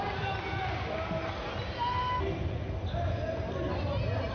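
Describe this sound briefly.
Basketball bouncing on a hardwood gym floor, with indistinct voices of players and spectators echoing in a large hall. A few short high squeaks rise above the din.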